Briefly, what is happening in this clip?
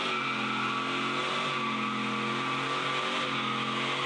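A car doing a burnout with its tyres squealing continuously while the engine runs at high revs, its pitch shifting up and down with the throttle.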